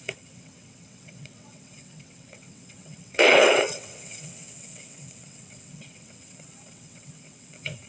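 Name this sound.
soundtrack noise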